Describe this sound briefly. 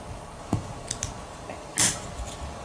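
Plastic K'nex connectors and rods clicking and snapping together as they are pressed into place by hand, in scattered sharp clicks.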